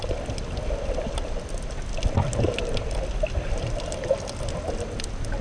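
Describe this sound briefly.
Muffled underwater water noise heard through a submerged camera, with scattered faint clicks and bubbling and a few low thumps.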